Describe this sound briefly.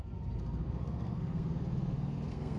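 Classic Volkswagen Bus under way, heard from inside the cabin: the rear-mounted air-cooled flat-four engine runs with a low rumble, its note rising several times as the bus gathers speed.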